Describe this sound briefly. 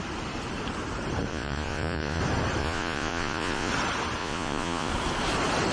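Mediterranean surf breaking on a sandy beach, with foam washing up the shore.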